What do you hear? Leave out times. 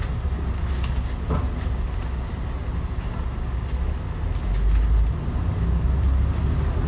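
Volvo D10A-285 inline-six diesel of a Volvo Super Olympian double-decker bus running under way, a steady low drone heard from inside the bus.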